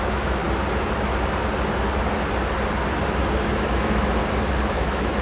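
Steady rushing background noise with a low hum underneath, unchanging throughout; no separate eating sounds stand out from it.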